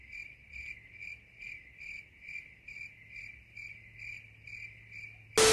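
Cricket chirping in a steady rhythm, a little over two short chirps a second, each on one high pitch. Near the end it cuts to a sudden loud burst of hiss with a steady low tone under it.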